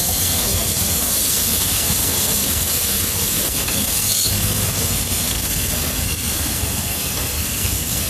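Ham slices and egg-topped scallion pancakes sizzling on a hot flat-top griddle: a steady hiss over a low hum.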